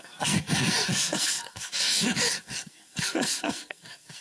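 People laughing in several short, uneven bursts, breathy and chuckling, in reaction to a joke.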